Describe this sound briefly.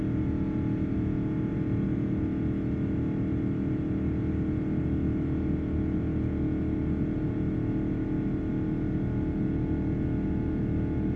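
Jet airliner in flight heard from inside the passenger cabin: a steady engine and airflow rumble with several held humming tones from the engines over it.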